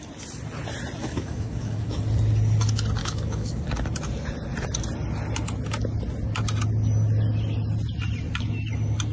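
Scattered light clicks and taps of handling noise over a steady low hum.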